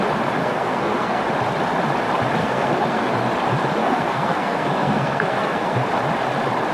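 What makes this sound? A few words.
river rapids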